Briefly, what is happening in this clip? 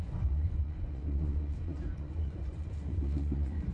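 Jaka Tingkir passenger train running along the line, heard from inside the carriage: a steady low rumble of wheels on rails and the moving coach.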